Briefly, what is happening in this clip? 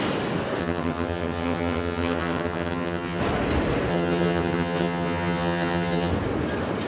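Freight train wagons, container flats and louvre vans, rolling past on steel wheels: a steady, loud rolling noise of wheels on rail with scattered clicks.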